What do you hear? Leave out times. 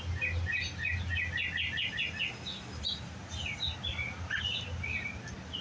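Small birds chirping, faint.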